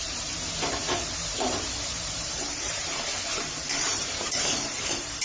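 Spice paste frying in mustard oil in a metal kadai, sizzling steadily while a metal spatula stirs and scrapes it; the masala is being cooked until the oil separates. The scraping strokes come more often and louder from about three and a half seconds in.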